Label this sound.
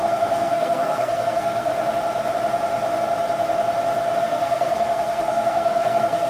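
milling machine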